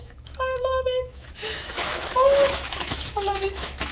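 Crumpled paper stuffing rustling as it is pulled out of a handbag, the noise starting about one and a half seconds in. Before and over it, a woman hums a few held notes.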